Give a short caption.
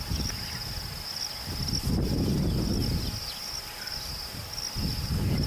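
A steady, high-pitched insect chirring.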